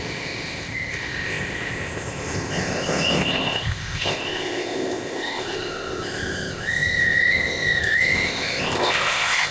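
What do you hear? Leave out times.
Team Associated Rival MT8 RC monster truck on a 6S battery, its brushless motor whining up and down in pitch with the throttle. Three sharp knocks come through, likely landings or impacts of the truck.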